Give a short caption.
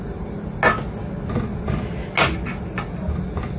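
Hands spreading and pressing shredded kataifi dough into a round pan.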